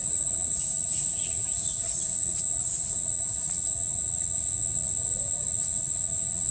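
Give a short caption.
Insects droning steadily in the trees.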